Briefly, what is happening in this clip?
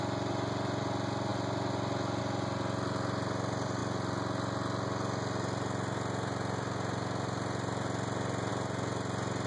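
Engine of a Snapper riding mower, converted for off-road use, running steadily at a constant speed.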